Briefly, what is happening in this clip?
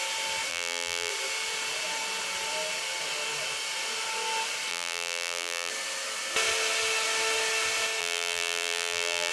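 CNC router spindle running steadily with an end mill cutting into a layered wooden pattern: a steady whine over cutting noise.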